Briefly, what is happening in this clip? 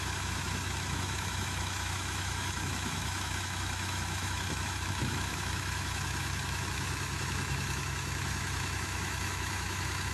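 Massey Ferguson tractor engine running steadily, powering a multicrop thresher through its power take-off while coriander is fed in; the engine and thresher make one even, unbroken drone.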